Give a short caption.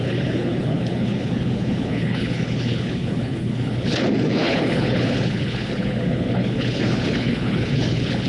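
Water splashing in a swimming pool as a swimmer paddles on an inflatable float, over a steady low hum.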